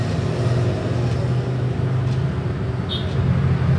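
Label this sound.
mechanical hum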